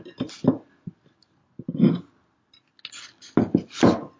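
Tableware being handled on a table: a series of light knocks and clatters as a ceramic plate and takeaway containers are moved about, with the loudest clink about four seconds in, followed by a brief ringing.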